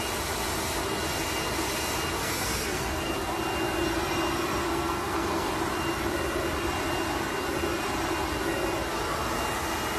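Handheld hair dryer blowing steadily while hair is dried over a round brush: an even rush of air with a thin, high motor whine.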